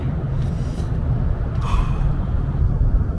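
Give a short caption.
A man breathing hard from exertion during burpees, push-ups and squats.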